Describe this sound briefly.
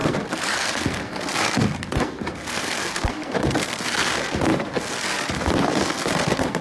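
Many fireworks going off at once in an unbroken barrage of bangs, pops and crackling.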